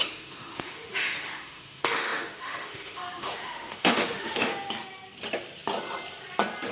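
Boiled bitter gourd slices tipped from a steel bowl into a metal pan of frying masala, then stirred in with a perforated metal spatula. The masala sizzles under repeated scrapes and clinks of metal on the pan.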